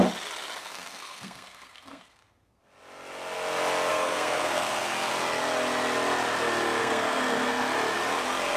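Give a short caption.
Electric jigsaw cutting through a thick wooden board, its motor running steadily under load with a wavering pitch.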